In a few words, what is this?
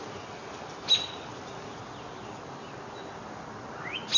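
bird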